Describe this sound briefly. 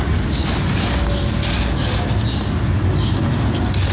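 A hand digging into and crumbling dry red dirt, making short, irregular gritty crunches and rustles over a steady low rumble.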